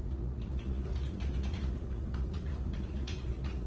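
Typing on a computer keyboard: irregular key clicks, several a second, over a steady low hum.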